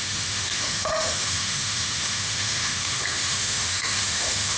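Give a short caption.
Sliced tomatoes, onion, garlic and ginger sizzling in oil in a metal pot. A plastic spoon stirs them and knocks against the pot now and then.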